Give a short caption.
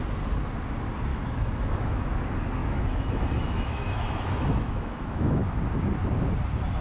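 Busy city road traffic.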